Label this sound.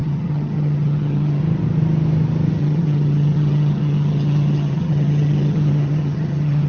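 vehicle engine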